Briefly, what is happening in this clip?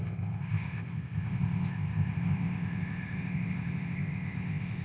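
New Holland TS90 farm tractor's diesel engine working under load as it pushes and levels sand with its front blade, with a few sharp knocks.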